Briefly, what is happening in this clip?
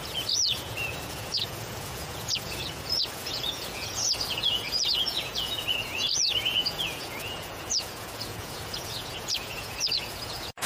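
Small birds chirping: thin, high, short notes, mostly falling in pitch, repeated irregularly over a faint background.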